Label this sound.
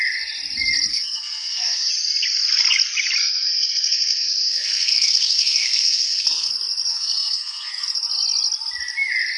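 insects and birds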